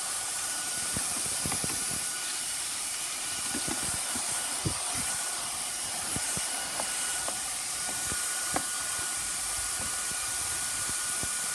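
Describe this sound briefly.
Cordless handheld vacuum cleaner with a brush attachment running steadily with a faint high whine, while the nozzle sucks up dust and debris from the plastic console and cup holders with scattered ticks and knocks.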